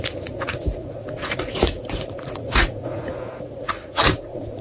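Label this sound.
slime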